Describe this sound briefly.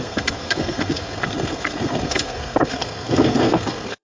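Clicks and knocks of a four-jaw lathe chuck being turned and adjusted by hand while the bar is trued against a dial indicator.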